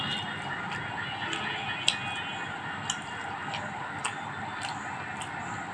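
Close-miked chewing of a mouthful of fried tilapia, with scattered wet mouth clicks over a steady background hiss.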